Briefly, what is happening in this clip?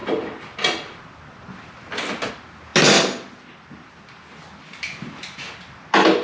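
Irregular clanks, rattles and scrapes of hand tools and metal parts being worked on a motorcycle's rear fender and covers, in short bursts with pauses between.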